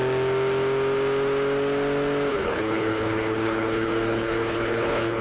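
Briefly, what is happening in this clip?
VW Polo TSI with an aftermarket exhaust and stage 2 remap accelerating hard in third gear, its engine note climbing steadily.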